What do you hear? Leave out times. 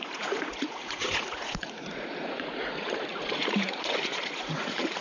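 Steady rush of creek water with intermittent splashing as a hooked cutthroat trout thrashes at the surface, over scattered small clicks.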